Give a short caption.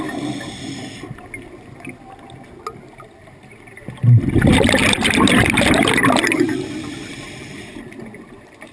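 Scuba diver breathing underwater through a regulator.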